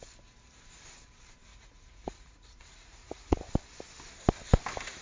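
Clothes being pushed into a plastic bag by hand: faint rustling, then a run of short sharp knocks and thumps in the second half.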